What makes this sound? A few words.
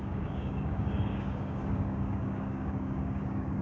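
engine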